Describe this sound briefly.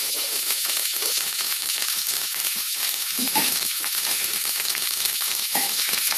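Oil sizzling in a frying pan as small onions and garlic fry and a heap of sukkan keerai leaves goes in: a steady hiss with many small crackles.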